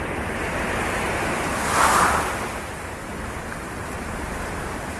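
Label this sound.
car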